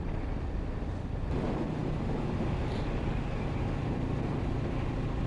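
Honda CBR500R's parallel-twin engine running as the motorcycle accelerates through town, heard from the rider's seat with wind rushing over the microphone. The wind and engine noise get a little louder just under one and a half seconds in.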